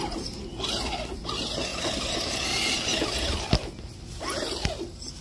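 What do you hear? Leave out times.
Toy remote-control car's small electric motor and gearbox whirring as it drives over grass, cutting out briefly several times.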